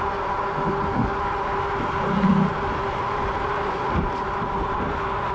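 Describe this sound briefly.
Paselec X7 Pro fat-tyre electric bike cruising at steady speed: a steady whine from the drive and tyres over wind rumble on the microphone.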